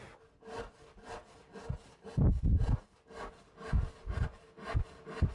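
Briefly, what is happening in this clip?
Fine-toothed 12-point-per-inch panel saw crosscutting a wooden board by hand.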